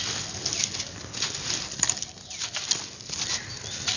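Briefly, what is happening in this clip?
Dry sand-cement blocks crushed and crumbled in bare hands: dense gritty crackling and crunching, with loose sand and dust pattering down from the fingers.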